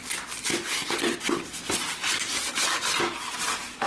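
Plastic MRE packaging crinkling and rustling as it is handled: the chicken and dumplings entree pouch and the plastic flameless ration heater bag, with irregular sharp crackles throughout and the loudest near the end.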